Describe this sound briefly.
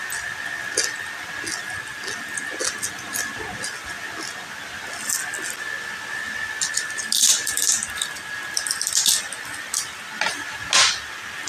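Close-miked chewing and biting of crispy deep-fried pork knuckle skin: sharp crunches and crackles at irregular intervals.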